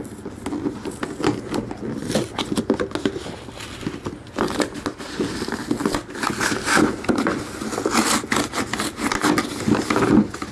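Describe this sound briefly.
Cardboard microphone box being torn open by hand, and its paper and plastic packing pulled out.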